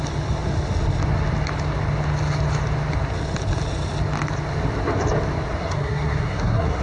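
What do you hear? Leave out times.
Flowing river water running steadily as a low rumble with a hiss over it, with a few faint clicks.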